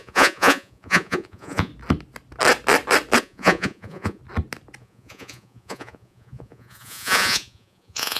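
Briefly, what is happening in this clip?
Filled latex balloon squeaking as fingers rub and squeeze its skin: runs of short, sharp squeaks in bursts with pauses between them.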